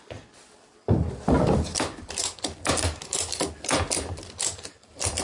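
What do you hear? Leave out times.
Knocks and taps on timber.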